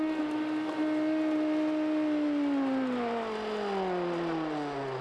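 Sharp Twin Energy vacuum cleaner's motor running with a steady whine, then winding down, its pitch falling steadily over the last three seconds.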